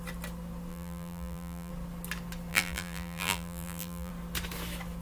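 Scattered light clicks and taps of tarot cards being handled, coming in irregular clusters, mostly in the second half, over a steady low electrical hum.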